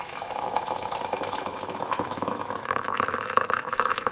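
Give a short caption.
Hot water poured from an electric kettle into a ceramic cup, a steady splashing stream whose pitch rises a little as the cup fills.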